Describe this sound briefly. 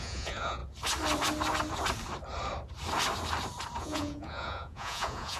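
A girl blowing on freshly painted fingernails to dry the polish.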